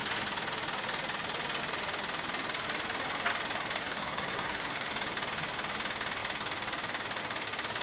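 Crane engine running steadily under load with a rapid knocking clatter while it holds a slung generator. One sharp click about three and a half seconds in.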